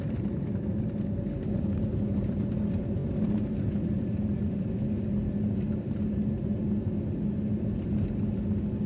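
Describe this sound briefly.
Airliner's jet engines at takeoff power heard inside the cabin, a loud steady drone over the rumble of the wheels rolling fast down the runway, with small rattles and knocks from the cabin throughout.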